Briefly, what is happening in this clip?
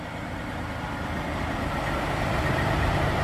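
Diesel semi-trucks driving past one after another, engines running.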